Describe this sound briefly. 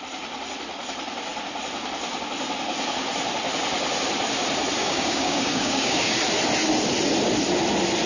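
ČSD class 475.1 steam locomotive 475 111 working up a grade, its rhythmic exhaust beats growing steadily louder as it approaches and passes.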